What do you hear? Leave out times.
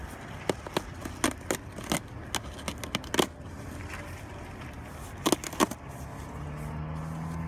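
Cardboard shipping box being handled and its flaps pulled open.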